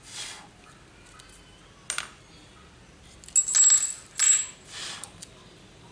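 A small metal part dropped onto a hard tiled floor: a sharp click about two seconds in, then two loud ringing clatters less than a second apart as it bounces and settles, followed by a few light taps.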